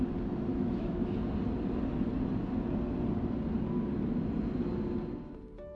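Loud, steady rumble of a train at a railway station platform, which drops off suddenly about five seconds in.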